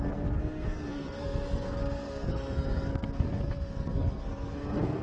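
Sport bike engine running at steady revs, heard from the rider's helmet camera, with wind buffeting the microphone.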